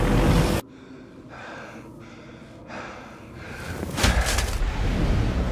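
Film soundtrack: blizzard wind that cuts off abruptly about half a second in, a quiet stretch, then a sudden heavy thud as a man falls into snow, followed by rough rustling noise and a short gasp near the end.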